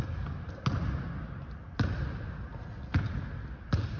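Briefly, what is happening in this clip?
A basketball bouncing on a hardwood gym floor.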